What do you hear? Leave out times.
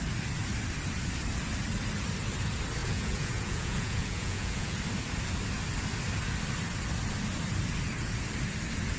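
Mountain stream torrent rushing over boulders.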